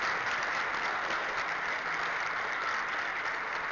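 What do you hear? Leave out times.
A high school orchestra's final chord dies away with a low held note.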